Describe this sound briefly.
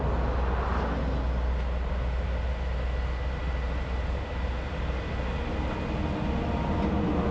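Heavy tow truck diesel engines running with a steady low rumble during a trailer pull.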